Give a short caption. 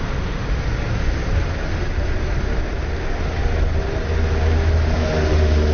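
Kawasaki Ninja 400's parallel-twin engine running under a heavy, steady rumble of road and traffic noise.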